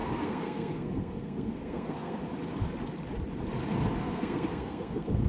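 Mediterranean surf breaking and washing over a pebble and boulder beach in a steady roar of waves, with wind gusting on the microphone, strongest near the end.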